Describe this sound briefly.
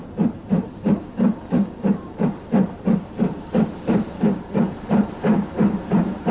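BR Standard Class 7 Pacific No. 70000 Britannia working a train, its two-cylinder exhaust beating in a quick, even rhythm that grows steadily louder as the locomotive approaches.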